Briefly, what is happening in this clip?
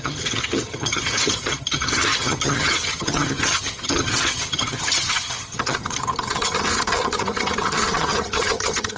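Slime being kneaded, squeezed and pulled by hand in a glass bowl: a dense run of small sticky clicks and crackles as air pockets pop.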